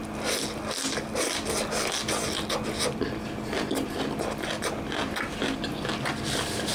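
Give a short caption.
Close-miked eating: crunchy bites and chewing of boiled fiddlehead fern greens, a rapid run of crisp crackling clicks.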